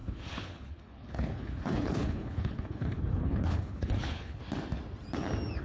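Aerial fireworks going off: a string of sharp bangs and booms, irregularly spaced and several close together at times, over a continuous low rumble.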